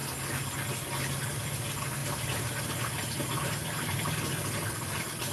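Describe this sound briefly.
Steady background hiss with a low hum, with no speech.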